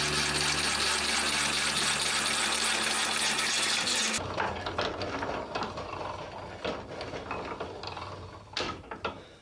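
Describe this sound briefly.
Hand-cranked Silver Mfg Co drill press boring a 3/8-inch hole through steel rail, its gears and feed ratchet clicking.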